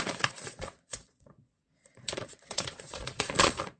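Loose coins clicking and clinking as they are handled, with a plastic coin pouch rustling; a quiet break of about a second in the middle.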